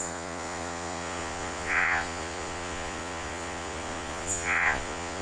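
A harsh animal call, heard twice about three seconds apart, over a steady outdoor background hiss that rises in level about a second in. A faint, very high chirp sounds twice as well.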